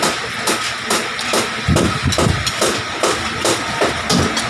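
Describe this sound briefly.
Metal spoons and forks clinking and scraping on ceramic plates during a meal, a string of short, sharp clicks.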